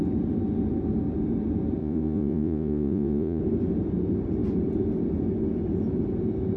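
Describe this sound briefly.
Jet airliner's engines idling, heard from inside the passenger cabin as a steady low rumble with a faint steady whine above it.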